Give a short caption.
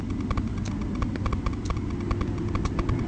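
Military convoy trucks passing on the highway.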